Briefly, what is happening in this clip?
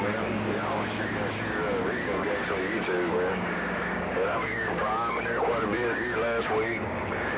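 A distant station's voice coming in over a CB radio receiver, talking continuously over a bed of static and too garbled to make out.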